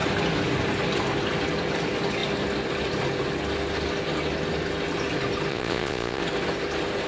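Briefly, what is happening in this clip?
Aquarium filter or pump running.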